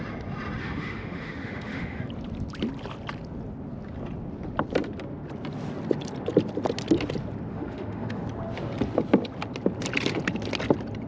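A fishing reel winding in briefly at the start, then a scatter of sharp clicks, knocks and rattles as a caught white perch is handled and unhooked on a plastic kayak, over steady water and wind noise.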